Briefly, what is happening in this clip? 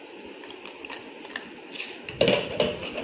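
Yellow Labrador crunching dry dog biscuits.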